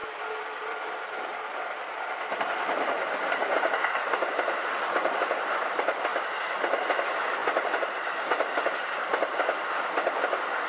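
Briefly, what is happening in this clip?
Keio Line electric commuter train passing over a level crossing, its wheels clicking rapidly over the rail joints.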